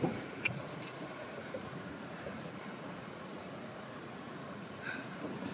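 A steady, high-pitched chorus of rainforest insects: two even, unbroken shrill tones over a faint hiss.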